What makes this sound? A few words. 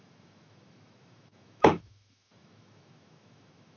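darts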